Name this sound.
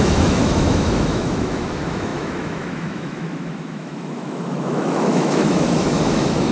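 waves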